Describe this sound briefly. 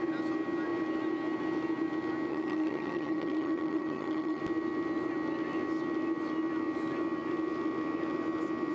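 Boeing 737's CFM56 turbofan engines heard from inside the passenger cabin during the climb after takeoff. A steady drone with a low hum and fainter higher whines, unchanging throughout.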